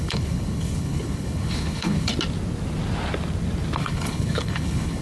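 Sharp clicks and knocks of handling on a fishing kayak while a small fish is unhooked, the loudest about one and a half seconds in. Under them runs a steady low rumble.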